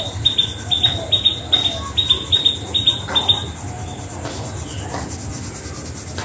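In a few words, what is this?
chirping animal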